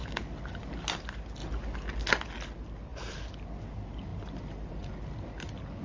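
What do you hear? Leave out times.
Cooked crab shell cracking and snapping as it is pulled apart by hand, with chewing of the meat: a run of scattered sharp cracks.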